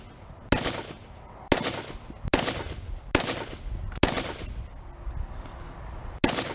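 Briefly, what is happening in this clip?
Springfield Saint Edge AR-15 rifle firing cheap factory .223 ammunition in slow semi-automatic fire.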